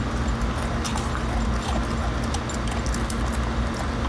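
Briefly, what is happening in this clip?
A dog eating dry kibble from a bowl.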